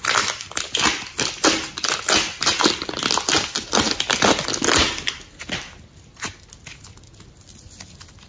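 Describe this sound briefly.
Close-up crinkling and crackling as plastic piping bags, clay and slime are squeezed and worked by hand.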